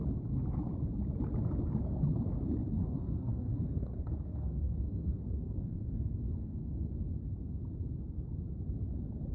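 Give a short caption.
Deep underwater ambience.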